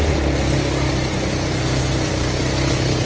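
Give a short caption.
ATV (quad bike) engines running steadily while riding a dirt trail.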